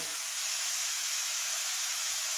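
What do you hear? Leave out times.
Fresh spinach frying in hot butter and spices in a wok (kadhai), sizzling steadily.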